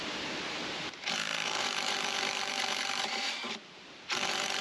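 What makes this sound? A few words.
power driver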